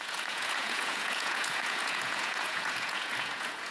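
Audience applauding: a dense patter of many hands clapping that swells just after the start and fades toward the end.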